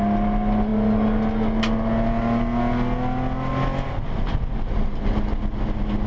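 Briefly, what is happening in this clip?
Nissan 350Z's 3.5-litre V6 heard from inside the cabin, pulling hard on track with its pitch climbing.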